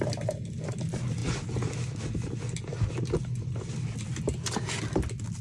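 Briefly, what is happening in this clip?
Paper and plastic page protectors being handled at a desk: light rustling and small taps.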